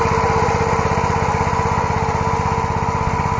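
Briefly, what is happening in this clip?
Small engine of a self-made garden tractor running steadily under load as it works the soil. It fades gradually as the tractor pulls away.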